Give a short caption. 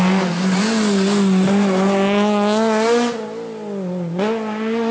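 Rally car engine held at high revs through a corner, its pitch climbing slowly.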